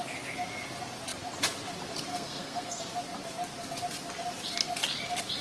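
A bird repeats one short note, about three times a second, over quiet outdoor background. Light crackles and rustles of dry leaves come near the end as a baby monkey moves across them.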